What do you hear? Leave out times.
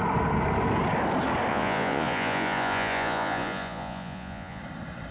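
Electric passenger train passing at speed, its wheels running on the rails.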